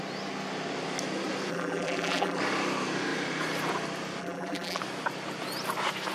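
Steady low motor-vehicle engine hum that swells to a peak about two seconds in and then eases, with a few short rising high squeaks and sharp clicks over it.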